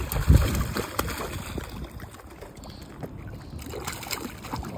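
A hooked blue catfish thrashing and splashing at the surface in the shallows, loudest in the first second, then quieter sloshing water.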